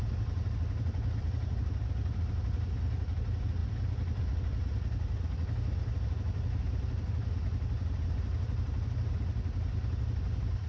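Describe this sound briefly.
ATV engines idling steadily, a low even running that never changes pitch or level.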